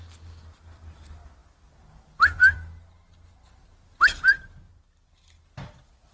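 A person whistling two short rising notes, then the same two-note whistle again about two seconds later; both pairs are loud.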